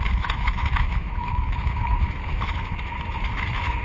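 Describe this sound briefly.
Wind buffeting a GoPro camera hung from a kite.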